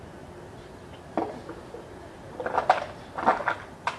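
Several clusters of clattering knocks and clinks over a steady background hiss, starting about one and a half seconds in and loudest in the second half.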